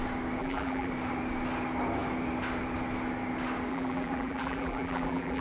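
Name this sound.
mechanical hum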